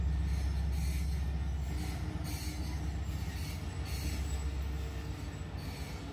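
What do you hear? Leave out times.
Pakistan Railways passenger coaches rolling slowly past, the wheels clicking and grinding on the rails over a steady low hum.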